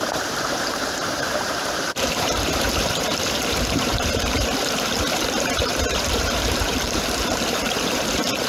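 Small forest stream running steadily, a continuous trickling flow of water.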